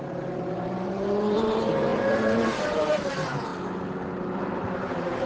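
A pack of superbike racing motorcycles at full throttle on a straight, several engines at once with their pitch rising as they accelerate. Near the end one passes close, loudest, its pitch dropping sharply.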